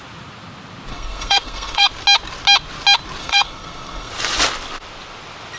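Handheld pulse-induction pinpointer, the Fisher F-Pulse, beeping six short times, about two beeps a second, as it is passed over a clump of soil and roots: each beep means metal is close to its tip. A brief scratchy rustle of dirt follows after the beeps.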